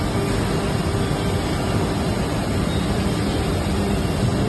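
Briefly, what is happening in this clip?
Injection moulding machine running steadily with its pipe-fitting mould held closed: an even mechanical noise with a faint hum.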